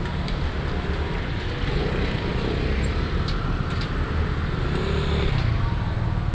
苑裡公有零售市場, Miaoli County - Walking through the market
Walking through the market